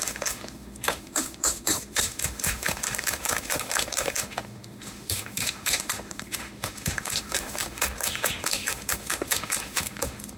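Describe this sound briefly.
A metal fork beating eggs with chopped tomatoes and herbs in a dish, clicking rapidly against the dish in quick runs with brief pauses.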